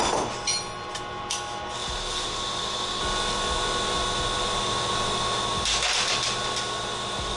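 A few sharp clicks of metal tools, then a small motor running with a steady high whine, with a brief noisy burst near the end.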